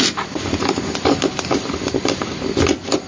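Irregular small clicks and scrapes of a screwdriver working the terminal screws of a two-pole miniature circuit breaker, with wires and the plastic breaker body being handled; a louder knock comes about three seconds in.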